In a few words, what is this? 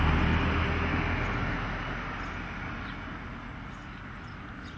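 vehicle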